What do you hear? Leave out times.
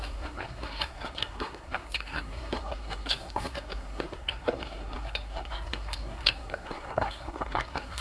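Close-miked eating: a person chewing mouthfuls of rice and pork belly, with many short, irregular clicks and crunches.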